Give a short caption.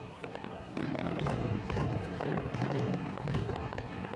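Aerial firework shells bursting in a rapid barrage, many booms and crackles in quick succession.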